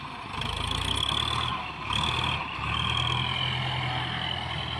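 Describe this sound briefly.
Ford 6610 tractor's four-cylinder diesel engine running steadily under load while pulling an implement through dry, hard soil, with a high wavering tone above the engine.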